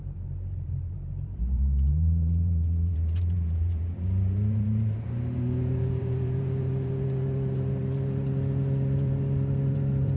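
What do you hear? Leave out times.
Small motorboat's engine idling steadily.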